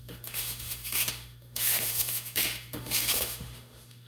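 Soft footsteps and rustling handling noise as a person walks onto a tile floor, a series of quiet scuffs about two a second over a steady low hum.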